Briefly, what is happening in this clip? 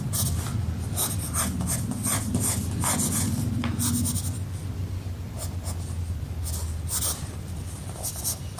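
Pencil scratching on paper in quick, irregular sketching strokes, faint.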